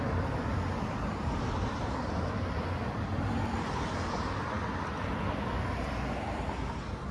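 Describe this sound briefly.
Road traffic on wet city streets.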